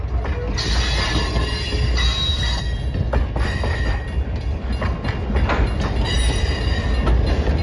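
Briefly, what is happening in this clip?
Passenger train rolling slowly past: steel wheels clicking over the rail joints and squealing against the rails at times.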